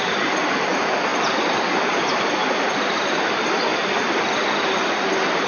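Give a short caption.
Rainforest insect chorus: a steady high-pitched drone over a steady hiss.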